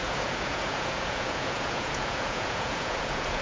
while windows are open, Maribor, Slovenia - sunday rain, may, night
11 May 2014